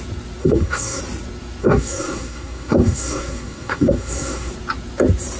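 A steel jointer knife being drawn backwards across a leather strop loaded with honing compound, making faint rubbing strokes about once a second. This is the final stropping stage of sharpening, taking the last fine burr off to leave a razor edge.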